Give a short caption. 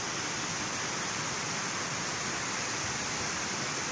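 Shallow river water running over rocks.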